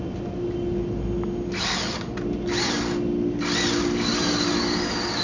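Cordless drill driving a trim head screw through a shutter frame into the wall stud until it sits countersunk. It runs in three bursts: two short ones about one and a half and two and a half seconds in, then a longer run of about two seconds near the end.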